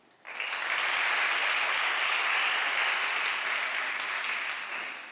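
Audience applause breaking out suddenly about half a second in, holding steady, then fading near the end.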